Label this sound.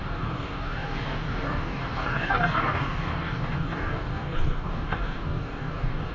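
raccoon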